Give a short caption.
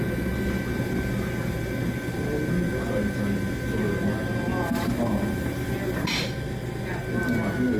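Electric pottery wheel running with a steady whine while wet clay is pressed and centered by hand on the spinning wheel head, with soft wet rubbing.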